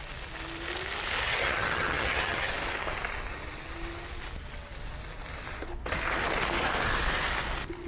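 Electric scooter ridden past over loose gravel: a rushing crunch of tyres on the gravel that swells twice and fades, with a faint thin motor whine.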